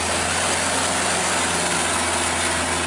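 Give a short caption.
2009 Kubota L4740 compact tractor's four-cylinder diesel engine running as the tractor is driven about.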